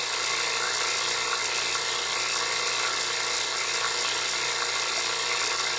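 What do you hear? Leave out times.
Steady high-pitched whirring hiss from a homemade high-voltage discharge tube rig in operation.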